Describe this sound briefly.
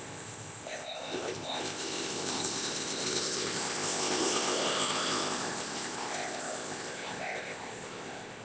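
A car engine running on a street, with voices talking over it.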